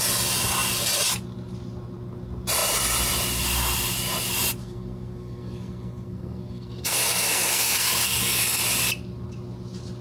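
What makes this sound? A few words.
spray can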